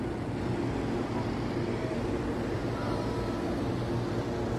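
Steady loud rumbling drone of hot-air balloons being inflated and launched, from their propane burners and inflator fans, with faint voices. The sound breaks off for an instant near the end.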